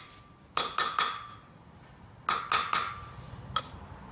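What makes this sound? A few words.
screwdriver tapping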